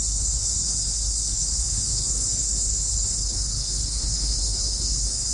Koh Samui, Mae Nam beach, Grasshopers.
Plage de Mae Nam à Koh Samui, les criquets.